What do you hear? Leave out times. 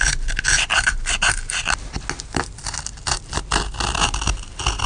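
Glued paper lining being scraped and picked off the wood inside a vintage wooden straight-razor case: an irregular run of short, scratchy scrapes. The paper is firmly bonded to the wood, so it comes away only in small flakes.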